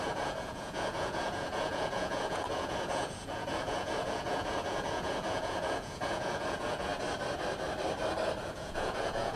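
Spirit box static: a steady hiss of radio noise as the device sweeps, with brief dropouts every few seconds and a single sharp click about two and a half seconds in.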